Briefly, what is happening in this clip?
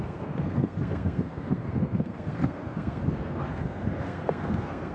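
Wind buffeting the microphone over the steady rush of an E scow sailing.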